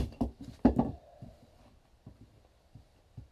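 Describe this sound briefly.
A wooden baton knocks on the spine of a Delta Whiskey Farnhawk knife to drive it down through a piece of wood.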